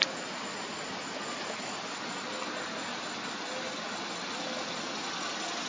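Insects trilling steadily in the background, an even, rapid, high-pitched pulse, with one sharp click less than half a second in.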